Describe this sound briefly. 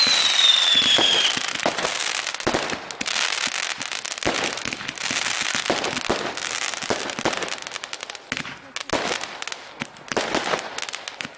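Consumer firework cakes firing shot after shot, giving a dense run of sharp cracks and bangs over continuous hissing and crackling.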